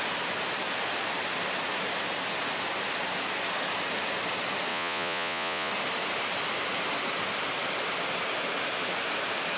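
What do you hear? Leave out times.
A mountain river in flood after heavy rain: muddy water pours over a weir and rushes through the rocky channel in a loud, steady, unbroken rush.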